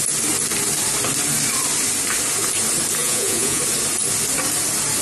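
Chopped onion and garlic sizzling in hot oil in a nonstick pan while a wooden spatula stirs them, with a few light taps and scrapes of the spatula.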